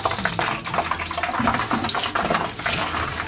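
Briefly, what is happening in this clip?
Hot oil in a saucepan bubbling with a dense, steady crackle as hand-cut potato fries are dropped in to deep-fry.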